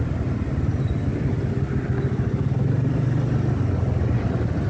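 Motor scooter being ridden along a road: a steady low rumble of engine and rushing air.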